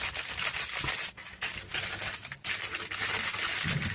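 Ink blending tool being dabbed and scrubbed quickly along the edges of a paper envelope: a fast run of soft taps and paper rustle, with two brief pauses partway through.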